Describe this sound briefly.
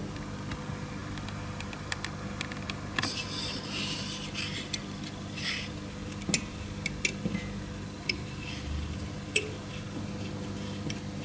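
Small scattered clicks and rustles of through-hole components being pushed into a printed circuit board and their thin wire leads bent over, with a faint steady hum underneath.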